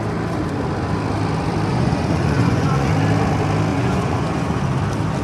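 A motor vehicle's engine running with a steady low hum that grows louder toward the middle and eases off again, over outdoor background noise.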